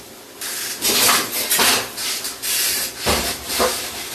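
A few short knocks and scrapes of things being handled in a kitchen, the loudest just under two seconds in and just past three seconds in.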